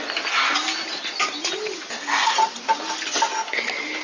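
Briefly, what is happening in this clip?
Spoons clinking against plates and bowls in short, sharp clicks during a noodle meal, with a dove cooing over and over in the background.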